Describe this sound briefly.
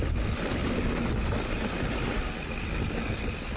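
Mountain bike rolling fast down a dirt trail: wind rumbling on the rider-mounted camera's microphone over tyre noise on dirt, with scattered clicks and knocks as the bike goes over bumps.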